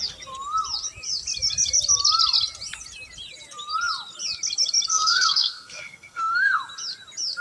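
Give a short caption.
Birds calling.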